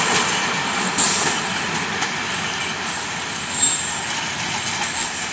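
Passenger train's coaches rolling away on the rails, the wheel noise slowly fading. There are a couple of sharp clacks at the start as the last wheels cross a rail joint, and a brief high wheel squeal about three and a half seconds in.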